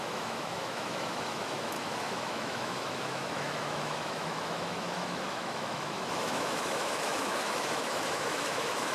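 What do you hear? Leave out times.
Swollen river in flood, a steady rush of fast-flowing water.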